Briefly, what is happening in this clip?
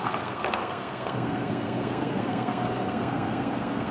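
Roadside vehicle sound.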